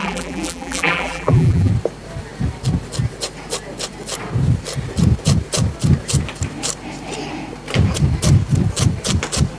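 Kitchen knife chopping on a plastic cutting board: quick runs of light, crisp taps, several a second, with short pauses between runs.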